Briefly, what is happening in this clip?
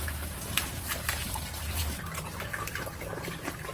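Sows eating freshly tipped green leaves from a wet trough: irregular wet chewing and slurping clicks.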